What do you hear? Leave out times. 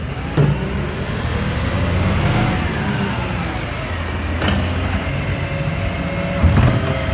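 Side-loader garbage truck with a Mercedes-Benz cab.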